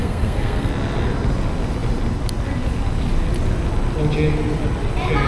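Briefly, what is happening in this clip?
Background chatter of people in a large hall, under a steady low rumble, with a few faint clicks.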